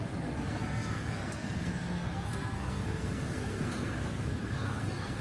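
Busy outdoor street ambience: a steady low rumble of motorbike traffic with people talking in the background.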